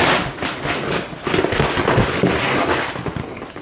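Rustling and handling noise from a cardboard sneaker box and its packing, with several light knocks and taps.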